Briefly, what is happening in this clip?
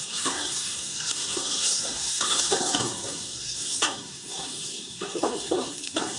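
Shallots, curry leaves and dried red chillies frying in sesame oil in a metal kadai with a steady hiss.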